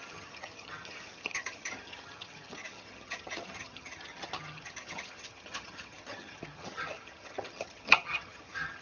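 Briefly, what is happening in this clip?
Freshly syruped baklava crackling and sizzling in its metal tray: a faint hiss under many irregular sharp pops, as the syrup soaks into the pastry and a knife is drawn through the cut lines.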